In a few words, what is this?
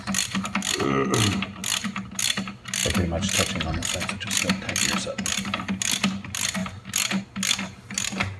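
ratchet wrench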